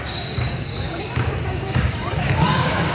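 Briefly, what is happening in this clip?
Basketball game in an echoing gymnasium: the ball bouncing on the hardwood floor, with players and spectators calling out.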